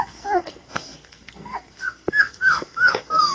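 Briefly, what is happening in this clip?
German shorthaired pointer puppy yipping and whining at an older dog during play.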